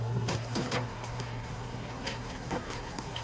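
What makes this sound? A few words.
dog wheelchair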